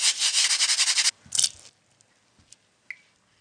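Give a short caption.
Close-miked food-prep sounds on a bamboo cutting board: a metal fork rapidly stabbing a raw chicken breast.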